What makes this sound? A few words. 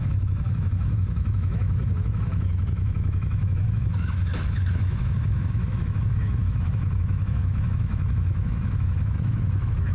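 UTV engine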